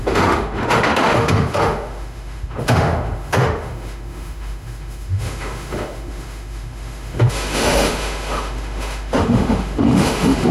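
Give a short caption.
Knocks, clacks and scraping of household goods being moved.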